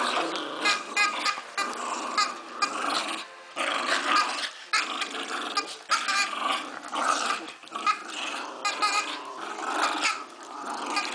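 Two small dogs growling during a tug of war over a chew toy, with a few brief breaks, falling quieter just before the end.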